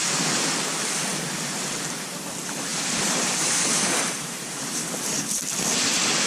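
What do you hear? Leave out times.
Small sea waves breaking and washing up the beach.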